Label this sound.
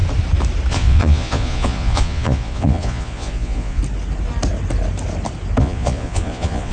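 dough patting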